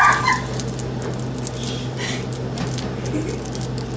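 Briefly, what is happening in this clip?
A silicone spatula spreading and scraping thick ricotta-and-chicken filling in a foil pan: soft, faint squishing and scraping over a steady low hum.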